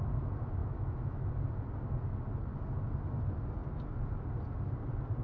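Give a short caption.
Porsche 911 (997) Carrera 4's flat-six engine heard from inside the cabin, pulling up through the gears of its manual gearbox.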